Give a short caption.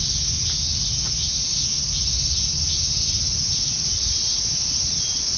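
A steady high-pitched insect chorus that does not let up, with a low rumble underneath.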